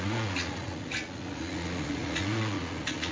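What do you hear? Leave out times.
A motor engine in street traffic whose pitch rises and falls again and again, with a string of sharp taps on top.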